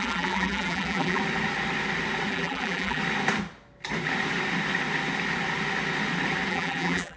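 Food processor motor running as it blends a thick sun-dried tomato pesto. It cuts out suddenly a little past halfway, starts again half a second later, and stops near the end.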